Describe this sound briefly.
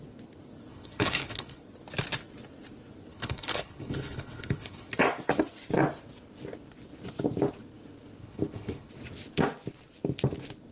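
Tarot cards being shuffled by hand: irregular snaps and rustles of the deck, spaced unevenly with short pauses between them.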